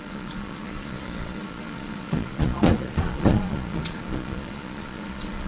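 A few light clicks of spoons on plates over a steady hum, with a short stretch of voice a little before halfway.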